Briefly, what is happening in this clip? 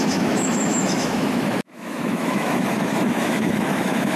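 Steady city ambience, mostly a low rumble of distant road traffic.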